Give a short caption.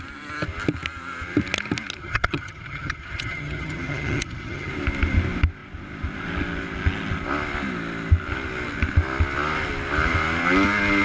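A 250 dirt bike engine revving up and down over and over as it is ridden hard round a motocross track, dropping off briefly at a few points.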